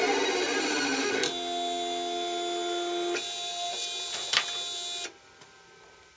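Vinyl cutting plotter contour-cutting transfer paper: its drive motors whine in steady tones that shift pitch every couple of seconds as the knife head moves, with a click near the end. The machine falls quiet about four and a half seconds in, the cut finished.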